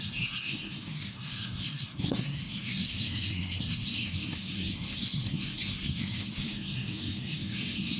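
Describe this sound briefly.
Small birds chirping and twittering throughout.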